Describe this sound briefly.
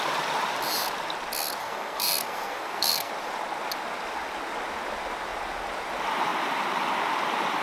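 Mountain stream rushing and splashing over rocks, a steady noise of running water.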